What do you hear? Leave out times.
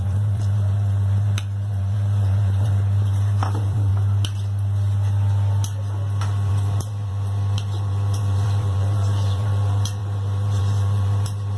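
A loud steady low electrical hum throughout, with scattered sharp clicks of a plastic spoon knocking and scraping against the wok as the thickening gravy is stirred.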